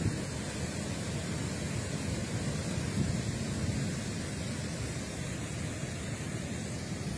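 Steady, deep rush of water pouring through an open dam spillway.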